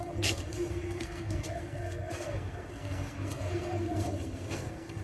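A dove cooing in short phrases of about four notes, repeated every couple of seconds, over a steady low hum.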